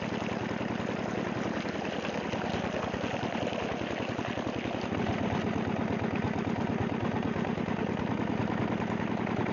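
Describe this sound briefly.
A miniature model water pump's small engine-style motor running steadily with a fast, even chugging, water splashing from its outlet pipe.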